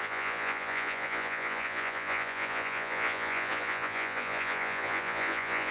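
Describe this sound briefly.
Steady applause from a crowd, many hands clapping without a break.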